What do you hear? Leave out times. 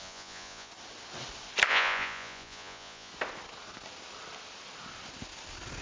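A few light taps of a fork on a metal pan.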